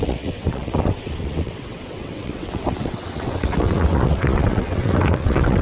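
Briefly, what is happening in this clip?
Wind buffeting the microphone over the rumble of heavy surf breaking on rocks below.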